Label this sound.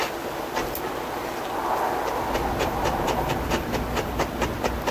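brush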